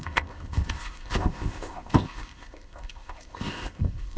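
A wet fish trap being hauled up beside a boat: irregular knocks, clatter and splashing, over wind rumble on the microphone.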